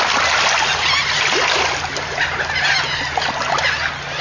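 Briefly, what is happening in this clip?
A large flock of birds calling continuously over one another, many honking and chattering calls overlapping, swelling louder several times.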